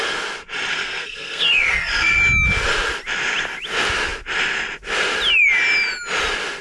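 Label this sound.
footsteps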